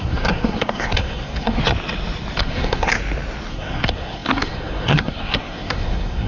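Fischer Twin Skin classic cross-country skis sliding over thin, crusty snow on a paved path with a steady scraping hiss, and the ski-pole tips striking and scraping the surface in sharp, uneven clicks, roughly two a second.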